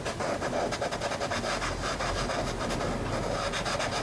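Small piece of compressed charcoal rubbed and scratched onto drawing paper, a faint rapid scratching as dark tone is laid in.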